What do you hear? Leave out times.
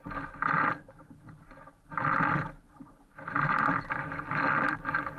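Rushing wind-and-water noise on a mast-mounted camera of a small sailing dinghy under way, coming in irregular loud surges with quieter spells between.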